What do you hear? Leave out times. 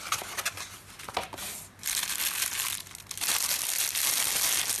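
Cardboard box being opened with a few light taps and scrapes.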